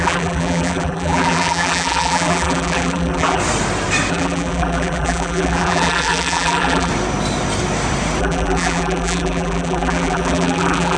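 Nine-roller automatic pipe bending machine rolling a 49 mm steel pipe with a 3 mm wall through its bending rollers: a steady mechanical rumble that swells with a faint whine every four to five seconds as the pipe scrapes through the rollers, plus a single sharp clack about three seconds in.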